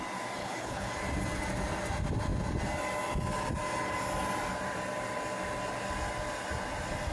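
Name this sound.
hair dryer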